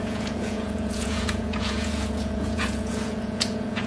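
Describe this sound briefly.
Kitchen knife cutting along the backbone of a European sea bass on a plastic cutting board.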